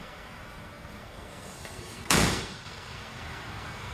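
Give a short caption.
The door of a 1955 Mercury Montclair being shut.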